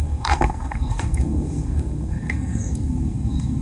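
Small stones being handled: a few light clicks and knocks, clustered in the first second and a half, over a steady low rumble.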